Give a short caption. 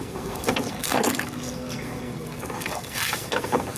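Rowing boat under way on calm water: oars dipping and pulling.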